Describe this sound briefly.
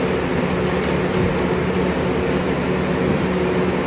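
Electric box fan running, a steady hum with a low constant tone.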